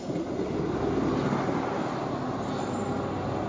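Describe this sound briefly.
Passenger train hauled by a diesel locomotive.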